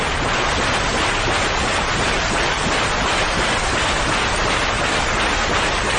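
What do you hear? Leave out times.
Steady white-noise hiss, even and unchanging, with no tone or rhythm in it: the kind of continuous soothing noise played to calm a colicky baby.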